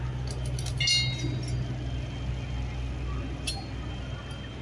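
Light metallic clinks of metal shelf brackets being handled and held against a wall: one clear clink with a short ring about a second in, and a smaller tick later on. A steady low hum runs underneath.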